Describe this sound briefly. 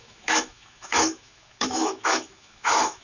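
Metal spatula scraping and pushing thick carrot halwa around a metal kadai.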